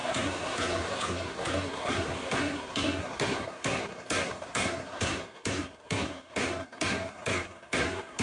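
Hammer blows on a rusty steel leaf-spring hanger held in a vice, about two to three strikes a second, over the steady hiss of a gas blowtorch heating it; the hiss fades in the second half, leaving the strikes standing out.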